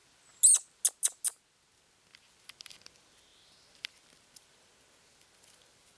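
Bracco Italiano puppies at play, one giving four short, high-pitched yelps in quick succession about half a second in, followed by a few faint clicks and taps.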